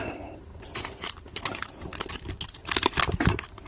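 Hard plastic graded-card slabs clicking and clacking against each other as a stack of them is slid across a mat, in irregular clusters of sharp clicks.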